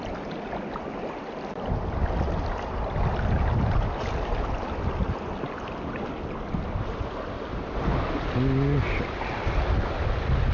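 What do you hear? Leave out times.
River water rushing steadily, with irregular low rumbling swells in the noise.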